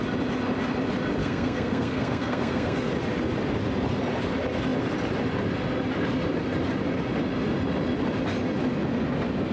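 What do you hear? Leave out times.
Freight train of covered hoppers and tank cars rolling steadily past at speed, its wheels running over the rails in a continuous rumble.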